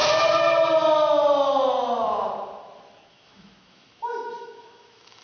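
A kendoka's kiai: one long shout held for about three seconds, falling in pitch, with the sharp crack of a bamboo shinai hitting armour just after it begins. A second, shorter and quieter shout comes about four seconds in.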